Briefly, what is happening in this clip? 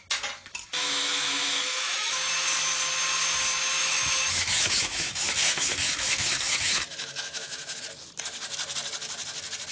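Wooden sickle handle being sanded by hand, abrasive rubbing in rapid back-and-forth strokes.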